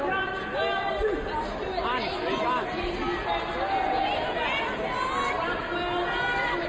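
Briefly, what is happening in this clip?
Chatter of many overlapping voices in a large sports hall.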